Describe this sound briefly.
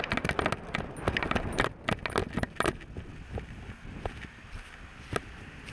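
A vehicle driving along a road.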